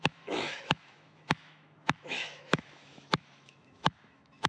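Wooden baton striking the spine of a Schnitzel TRI bushcraft knife about eight times, one sharp knock roughly every 0.6 s, with two heavy breaths between strikes. The blade is being batoned into knotty wood that will not split.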